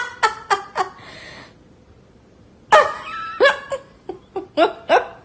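A person laughing in a run of short bursts, with the loudest burst about three seconds in.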